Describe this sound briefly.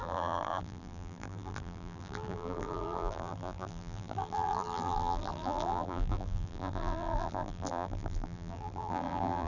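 A flock of hens clucking and chattering over and over as they feed, with many light clicks of beaks pecking at seed in the feed pan.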